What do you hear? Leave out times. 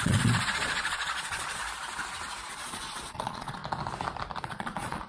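Close handling sounds of an object.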